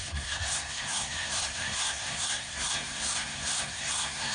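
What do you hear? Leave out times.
ESEE-3 knife blade being polished on a wet Suehiro Debado water stone.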